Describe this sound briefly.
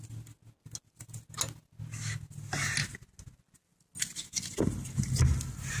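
Metal hand tools clicking and tapping against a car's clutch pedal linkage, a scatter of short sharp clinks.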